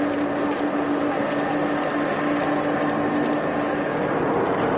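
Airbus A300 freighter's jet engines at taxi power as it rolls by: a steady hum and whine over a rushing noise.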